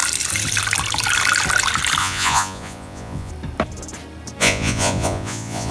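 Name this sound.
pouring water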